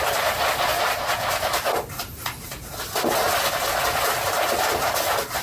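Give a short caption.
Shaving brush working shaving-soap lather over the face and chin: rapid wet brushing strokes, in spells broken by brief pauses.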